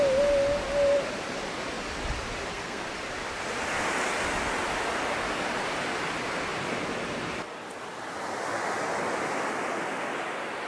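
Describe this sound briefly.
Surf breaking and washing on a sandy beach, swelling and fading in several waves.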